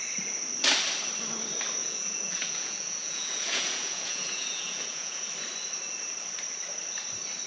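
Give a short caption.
Rainforest insects buzzing in a steady, high-pitched drone.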